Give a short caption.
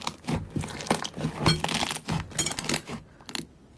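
Thick purple slime being kneaded, squeezed and stretched by hand in a glass bowl, giving dense, irregular crackling, popping and tearing sounds.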